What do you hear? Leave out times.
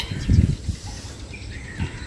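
A person eating crisp golgappas (pani puri).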